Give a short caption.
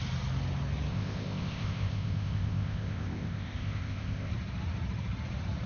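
Motorcycles and trikes riding slowly past one after another, their engines rumbling. Several times an engine rises in pitch as a machine accelerates away.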